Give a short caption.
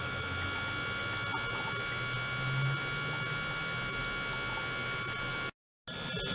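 Ultrasonic cleaning rig running: a steady electrical hum with several steady high-pitched whining tones.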